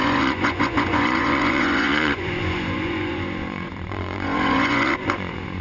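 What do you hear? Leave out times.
Suzuki LTR450 sport quad's single-cylinder four-stroke engine heard on board, revving hard and easing off again and again, its pitch climbing through the gears and falling back for the corners. A few sharp knocks cut in over the bumps.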